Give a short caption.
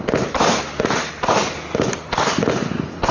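Bright Star Strike Force consumer barrage pack firing.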